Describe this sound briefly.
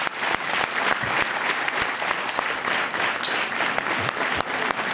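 Theatre audience applauding: many people clapping together in a dense, steady sound with no break.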